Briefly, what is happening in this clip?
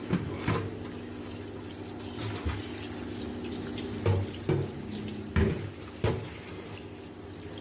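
Tap water running onto penne in a metal colander in a stainless steel sink.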